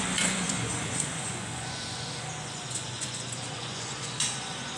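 A cardboard smartphone box being handled and worked open by hand: a sharp click about half a second in and another about four seconds later, over a low steady background hum.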